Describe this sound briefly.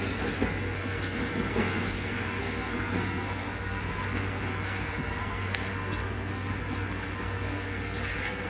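Inside a Toei 5500 series train car standing at a station: a steady low hum from the car, with heavy rain crackling and ticking on the car's body and windows.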